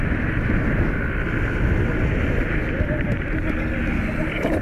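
Steady wind rush over the camera microphone, with a motorcycle engine running while riding along a road.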